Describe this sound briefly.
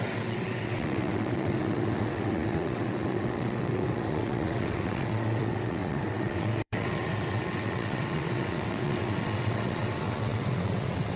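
Pressure washer running while its water jet sprays the coil fins of an air-conditioning unit during a coil cleaning: a steady motor hum under the hiss of the spray.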